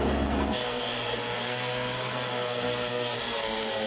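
Firefighting helicopter's rotor and engine overhead, cut off abruptly under a second in by a small engine running steadily, its pitch wavering slightly.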